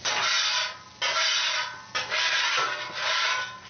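Steel spatulas scraping across the hot steel top of a Blackstone griddle, clearing off grease and burnt bits. The strokes come in about five times, roughly one a second, each starting sharply and fading.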